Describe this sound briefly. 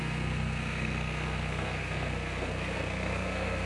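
A handheld corded power tool runs steadily, cutting through drywall.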